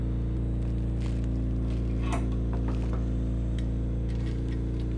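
Steady machine hum in a repair shop, with a few light clicks and taps of metal trombone parts and a hand tool being handled on a wooden workbench.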